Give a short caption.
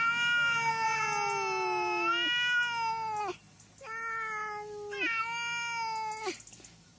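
Domestic cat meowing insistently.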